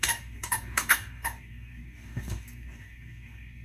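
Squeaky rubber dog toy squeaking as a puppy bites on it: a quick run of short squeaks over the first second and a half, then one more a second later.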